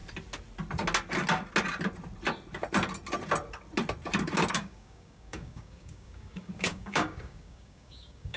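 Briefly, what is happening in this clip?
Hand work on metal machine parts and tools: irregular clusters of clinks, knocks and scraping rubs, with quiet gaps between.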